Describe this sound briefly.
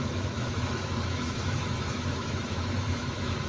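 Fish pieces sizzling in hot oil in a wok, with a spatula scraping and turning them, over a steady low hum.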